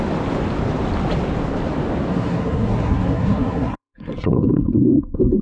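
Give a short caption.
Steady wash of ocean surf and wind on the microphone.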